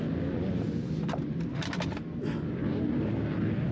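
Steady engine noise from motor vehicles, with a few sharp clicks about one and two seconds in.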